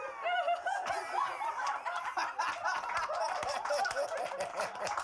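A woman laughing hard, with other people laughing along and some hand claps mixed in.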